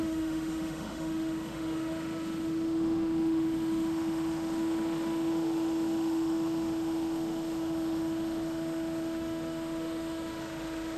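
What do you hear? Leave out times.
Billy Goat P2000 stand-on leaf blower running steadily while blowing leaves: a constant whine over a rush of air.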